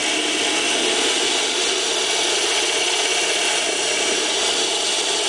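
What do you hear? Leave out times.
Cordless drill with a RotoZip tile-cutting bit boring through a wall tile.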